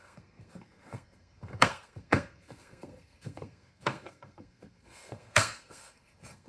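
A plastic trim piece being pressed back onto a car by hand: four sharp snaps as it clicks into place, spaced over several seconds, with lighter taps and handling between them.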